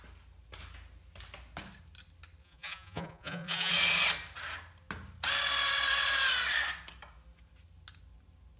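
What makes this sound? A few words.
drill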